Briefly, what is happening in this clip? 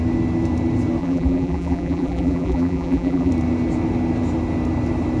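Jet airliner cabin noise during the climb after take-off: a steady low engine drone with a deep hum and a faint high whine over the rush of air.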